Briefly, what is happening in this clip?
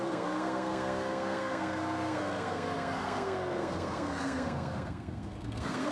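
Vintage super stock muscle-car drag racers running loud and steady at the starting line.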